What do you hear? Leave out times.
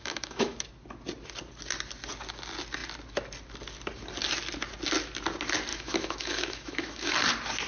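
Cardboard shipping box being cut along its sides and pried open by hand.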